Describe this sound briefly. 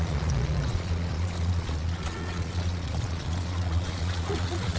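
Spring water running steadily from a small spout into a hollowed-log trough, a continuous trickling pour.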